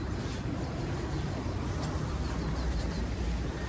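Wind buffeting the microphone while walking outdoors: a steady low rumble.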